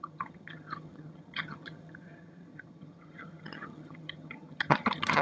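A person chewing and biting a chicken wing, with soft wet mouth clicks, growing louder and busier in the last second.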